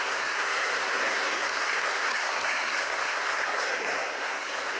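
A large audience applauding steadily, a dense wash of clapping with voices mixed in.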